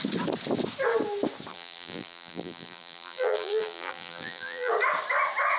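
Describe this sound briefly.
Setter dogs barking and yelping in quick runs of short, high calls.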